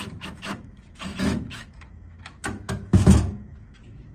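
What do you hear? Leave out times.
Clicks, knocks and scraping of plastic and sheet metal as an ATM's loose plastic fascia is handled and the steel cabinet is shoved over.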